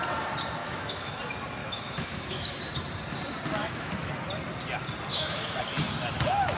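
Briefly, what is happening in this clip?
Indoor volleyball in a large, echoing gym: players and spectators calling and talking, with frequent thuds of balls being hit and bouncing on the floor.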